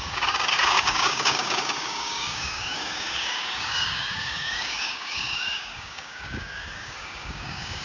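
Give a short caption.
Brushless electric RC cars running hard on asphalt, their motors whining up and down in pitch as they accelerate and brake.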